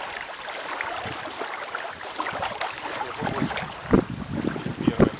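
Water splashing and sloshing, with a scatter of small clicks and several sharper splashes or knocks between about three and four and a half seconds in.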